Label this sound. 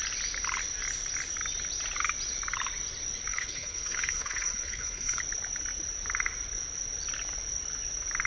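frog chorus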